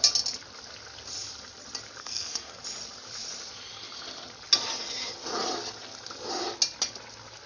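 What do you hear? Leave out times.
Steel spoon scraping and knocking against the inside of a steel pot in irregular strokes while stirring roasted sesame seeds into thick jaggery syrup.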